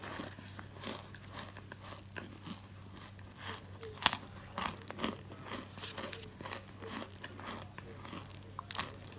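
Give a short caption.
Dry chunks of white starch crunching.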